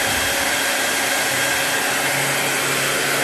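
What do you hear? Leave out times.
1976 Electrolux Z87 vacuum cleaner's freshly serviced motor running bare in its lower casing.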